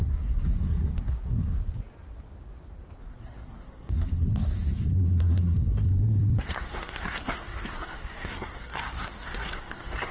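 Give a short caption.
Footsteps crunching on a frozen, rocky trail, with wind rumbling on the microphone in two gusts.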